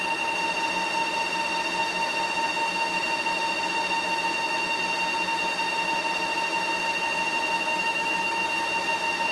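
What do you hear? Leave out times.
HP ProLiant ML350p Gen8 server's cooling fans running during boot-up power and thermal calibration.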